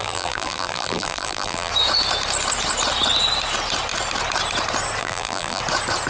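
A coconut half being grated on a serrated hand-held coconut scraper: quick, repeated rasping strokes as the flesh is shredded off the shell.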